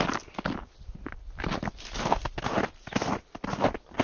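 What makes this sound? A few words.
footsteps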